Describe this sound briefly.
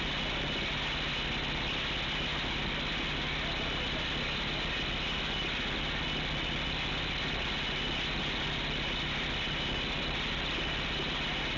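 Down-the-hole air hammer on a truck-mounted digger derrick drilling through solid rock: a loud, steady, rapid hammering with compressed air and rock dust blasting from the hole, over the rig's engine running.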